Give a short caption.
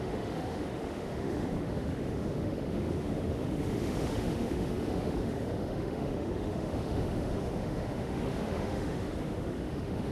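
Ocean surf breaking and washing up a sandy beach around rocks.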